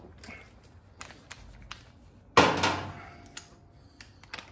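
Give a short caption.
Metal tools and motorcycle fork parts being handled on a workbench: a string of separate knocks and clinks, some ringing briefly.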